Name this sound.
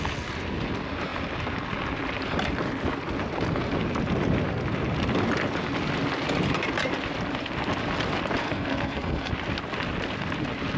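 bicycle tyres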